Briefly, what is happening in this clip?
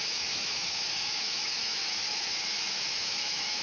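Band sawmill running steadily with its blade cutting through a mahogany log: a loud, even, hissing machine noise.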